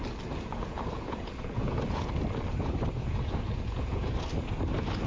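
Wind buffeting the microphone on a mountain bike during a trail run, over a steady rumble of tyres on dirt and the rattle and clatter of the bike over the ground.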